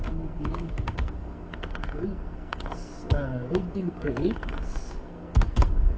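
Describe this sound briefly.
Typing on a computer keyboard: runs of clicking keystrokes as shell commands are entered.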